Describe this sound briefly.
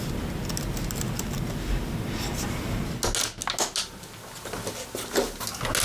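Typing on a laptop keyboard.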